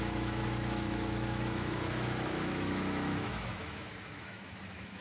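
Outboard motor of a small passenger boat running steadily, then dropping off in level about three seconds in.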